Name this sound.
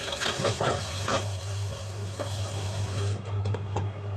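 kitchen sink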